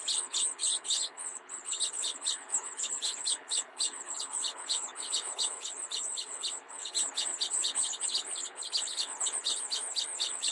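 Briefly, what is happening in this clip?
Four house finch nestlings begging for food.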